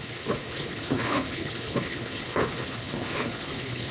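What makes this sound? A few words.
knife chopping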